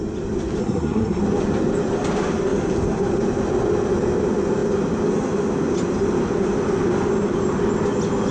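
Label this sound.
hammer on anvil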